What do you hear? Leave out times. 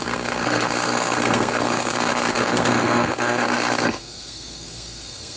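AC TIG welding arc from a vintage Miller Econotig welder on quarter-inch aluminum.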